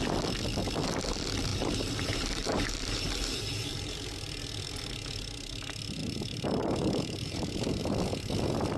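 Gravel bike rolling over a loose gravel lane: rumbling tyre noise with knocks and rattles over bumps, quieter in the middle and louder again about six and a half seconds in.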